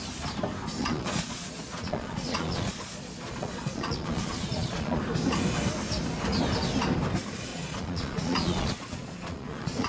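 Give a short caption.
Automatic premade pouch packing machine running.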